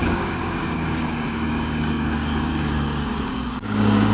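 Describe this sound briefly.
Caterpillar D6R XL bulldozer's diesel engine running hard.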